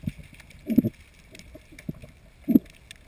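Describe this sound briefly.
Underwater sound heard through a camera's waterproof housing: irregular dull low knocks and gurgles over a faint steady hiss.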